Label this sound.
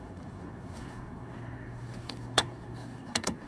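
CRT tester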